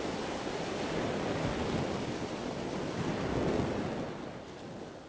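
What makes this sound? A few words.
ocean waves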